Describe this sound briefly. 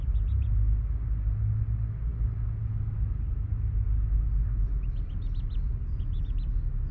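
Steady low rumble.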